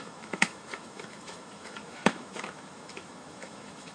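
A dog biting and chewing at a large raw steak in a metal bowl: quiet chewing with a few sharp clicks, the loudest about half a second in and just after two seconds.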